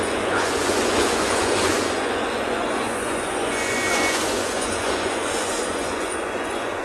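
Steady cabin noise of a moving city bus, heard from the front of the bus: engine and road noise. A brief high tone sounds about three and a half seconds in.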